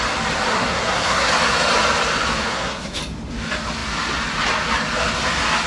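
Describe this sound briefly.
Long-handled bull float sliding over freshly poured wet concrete, a scraping swish that swells and fades with each push and pull, about six strokes in half a minute.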